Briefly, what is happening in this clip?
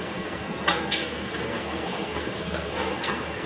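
Steady rumble and hum from a commercial gas range and kitchen.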